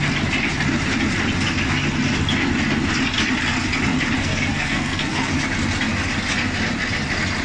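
Potato harvester running in the field: a steady engine hum under continuous rattling and clattering from its conveyors.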